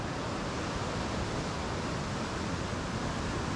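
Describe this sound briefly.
Sea surf washing steadily against the shore, with wind buffeting the microphone.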